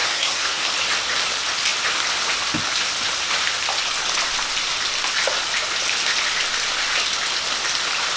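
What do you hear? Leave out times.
Steady rain falling, a dense patter of drops with a few louder swells.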